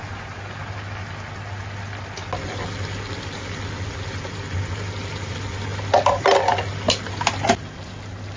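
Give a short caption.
Udon noodles and vegetables frying in a pan over a gas flame, a steady sizzle over a low hum.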